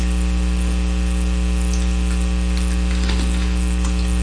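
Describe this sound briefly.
Steady electrical mains hum with its overtones, the loudest sound throughout.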